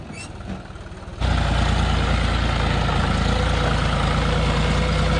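John Deere 5039D tractor's three-cylinder diesel engine running under heavy load while pulling a fully loaded soil trolley. It is faint at first, then about one and a half seconds in it becomes suddenly loud and steady.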